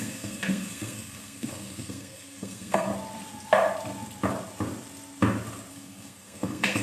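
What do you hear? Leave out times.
Sliced onions sizzling in hot oil in a metal pot, stirred with a wooden spatula that scrapes and knocks against the pot at irregular intervals, the pot ringing briefly after some strokes.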